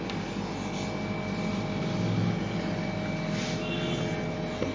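Whiteboard being wiped clean with a hand-held duster: a continuous dry rubbing as the eraser is scrubbed across the board's surface.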